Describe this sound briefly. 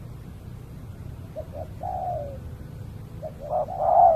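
Spotted dove cooing.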